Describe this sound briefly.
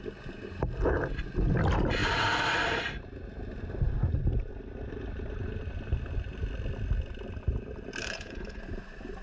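Scuba diver breathing through a regulator underwater.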